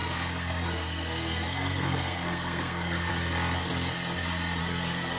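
Metabo 5-inch variable-speed angle grinder running steadily at low speed, its diamond core bit grinding a hole into a granite countertop with water around the bit.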